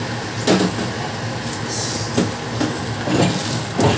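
A metal spoon knocking and clinking against an aluminium pot about four times, the loudest less than a second in, over a low steady hum.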